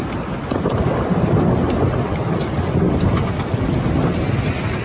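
Heavy rain pouring down, with a low rumble of thunder that swells through the middle.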